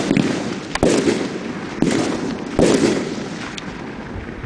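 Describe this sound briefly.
Semi-automatic rifle fire from M16-type rifles on a firing line: irregular single shots, several rifles overlapping, each echoing.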